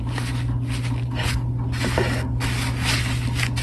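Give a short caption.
Paper kitchen towels rustling and crinkling as they are wrapped and pressed around a block of tofu to blot its water.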